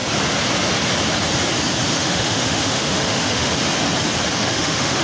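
Muddy floodwater pouring down a rock cliff as a waterfall, a loud steady rush of falling water.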